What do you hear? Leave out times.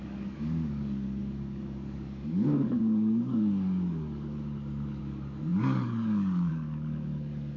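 A car engine idling and being revved with throttle blips.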